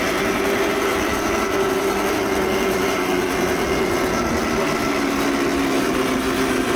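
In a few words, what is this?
electric motor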